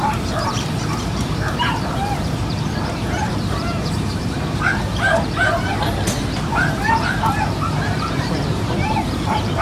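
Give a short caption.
Dogs yapping in several bouts of quick, high, short barks, over a steady low background noise.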